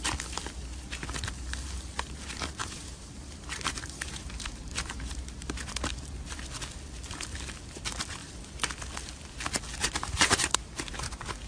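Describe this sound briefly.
Hands poking, squeezing and stretching slime: a steady run of small sticky clicks, pops and crackles, with a few louder snaps.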